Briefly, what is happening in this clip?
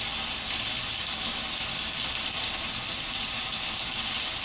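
A steady, even crackling hiss like rain or sizzling, strongest in the upper range.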